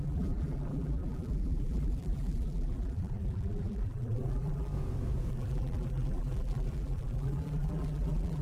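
Outboard motor of a fishing boat running at speed, a steady engine drone whose note rises slightly about three and a half seconds in, with wind rushing over the microphone.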